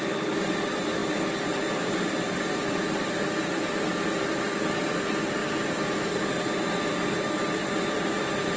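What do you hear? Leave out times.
Loud, steady mechanical drone of a running machine: an even rushing noise with several steady humming tones in it.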